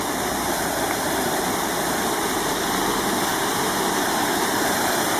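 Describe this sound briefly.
Water cascading over a concrete ledge into a small concrete-lined stream channel.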